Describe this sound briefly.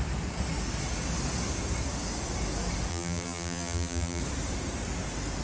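Steady low rumbling noise of a busy city street.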